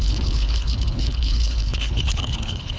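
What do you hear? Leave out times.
Wind rumbling on the microphone of a camera riding on a moving road bike, a steady low roar with tyre and road noise under it.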